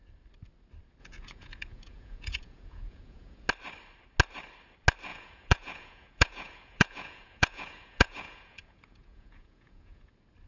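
Semi-automatic pistol fired eight times in a steady string, about one and a half shots a second, starting about three seconds in. Faint rustling comes before the first shot.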